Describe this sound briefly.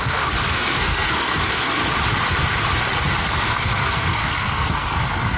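Loud hiss of a car's tyres running on a wet road, mixed with wind rushing past the microphone.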